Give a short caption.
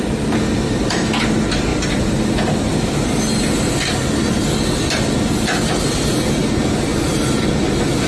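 Steady low rumble of running factory machinery, with a few short sharp clicks and knocks scattered through, from hands and tools working on the opened diffusion pump.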